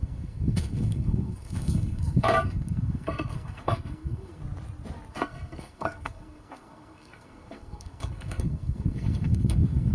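Hollow concrete blocks being set by hand on a dry-stacked block wall: scattered short knocks and scrapes of block on block, with a quieter stretch about three-quarters of the way in.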